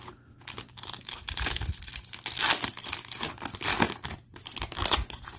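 Plastic-foil wrapper of a 2020 Panini Mosaic football card pack being torn open and crinkled by hand: a rapid run of crackling rustles, loudest around the middle.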